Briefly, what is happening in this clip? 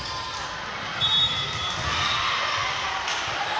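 Basketball game in a gym: repeated dribbling thuds of the ball on the floor under a steady hubbub of crowd and player voices echoing in the hall, with a few short high squeaks.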